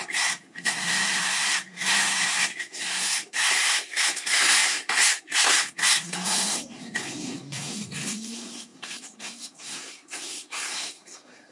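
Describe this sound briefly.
Trowel and straightedge scraping over a wet sand-and-cement floor screed.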